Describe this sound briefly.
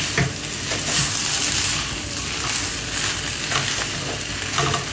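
Shredded chicken and potato samosa filling sizzling in a nonstick wok while a spatula stirs and scrapes through it, with a few light knocks. The filling is being cooked through on the heat.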